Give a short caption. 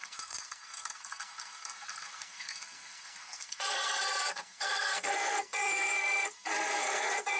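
CNC milling machine's axis drives whining in short runs that start and stop abruptly, with clicks in between, as the table is jogged to sweep a dial indicator across a cylinder head and square it for machining.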